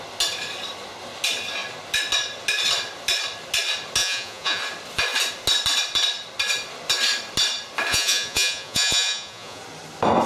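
Repeated sharp clinks with a brief ring, about two or three a second, of a utensil knocking against a plate as chopped spring onion is emptied into the frying pan. Near the end comes a louder burst of the pan sizzling as it is stirred.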